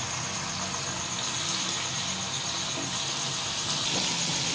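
Marinated chicken pieces sizzling in hot oil in a flat pan as more are laid in by hand, a steady hiss that grows slightly louder.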